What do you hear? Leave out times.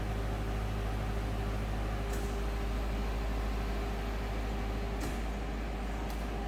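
TSUZUMI TDG 50 kVA silent diesel generator set, with a 4108D four-cylinder water-cooled diesel engine, running steadily.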